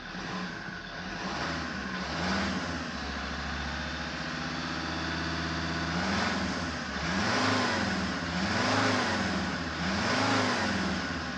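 Ford Ranger's 3.2 L five-cylinder turbo-diesel running, heard from inside the cab: it idles steadily, then is revved three times in a row in the second half, the pitch rising and falling each time.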